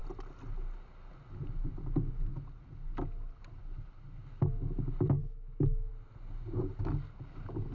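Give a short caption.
Water slapping and sloshing irregularly against a plastic fishing kayak's hull in choppy sea.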